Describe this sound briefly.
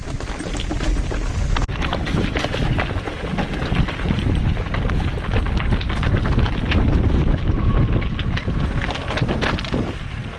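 Mountain bike riding over a rocky, leaf-covered singletrack: a steady rumble of tyres over stones, gravel and dry leaves, with many small knocks and rattles from the bike.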